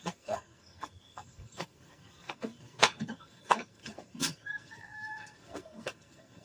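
Chickens clucking, with one drawn-out call about five seconds in, over a run of sharp knocks and creaks from a bamboo hut's frame and floor as someone climbs up into it.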